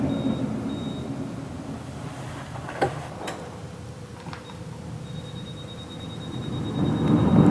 Sound effects > Objects / House appliances
Spinning up the sunny SF-T7945 under desk treadmill to full speed and letting it stop, done 3 times #0:05 : Remote used to set treadmill to full speed, stops afterwards due to no person detected, recorded from the front #0:25 : Same as 1, recorded from the back #0:40 : Treadmill set to full speed, ran on for a few seconds, and then dismounted, has the most time spent at full speed, recorded from the front Beeper was covered with glue to make quieter but can still be heard Recorded using motorola one 5G ace internal microphone Silence cut out using audacity